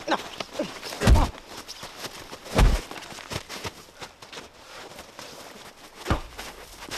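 Heavy thuds of blows in a scuffle: two about a second and a half apart, then a third some three seconds later as a wooden stick is swung.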